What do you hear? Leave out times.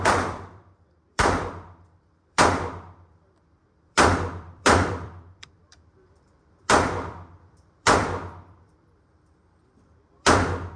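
About fifteen shots from a Springfield pistol, fired singly and in quick pairs at an uneven pace, each echoing briefly off the walls of an indoor range.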